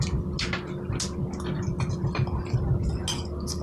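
Metal spoon clinking and scraping against a soup bowl while eating, a series of light, irregular clicks several times a second.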